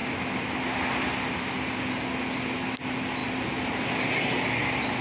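Steady machine hum in a shop: a constant low tone under an even hiss, with faint high chirps repeating every half second to a second. The sound drops out for an instant about two and a half seconds in.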